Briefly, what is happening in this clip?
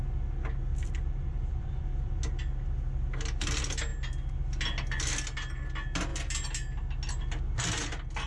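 Tow chains clinking and rattling against a school bus's steel frame as they are hooked on, in irregular clanks.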